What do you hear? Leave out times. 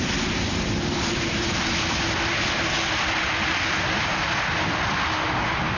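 Airbus A330-200 jet airliner landing.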